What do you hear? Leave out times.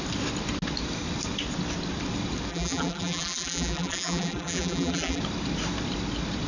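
A crisp Grapple apple, an apple flavoured to taste of grape, bitten into and chewed, with scattered sharp crunches.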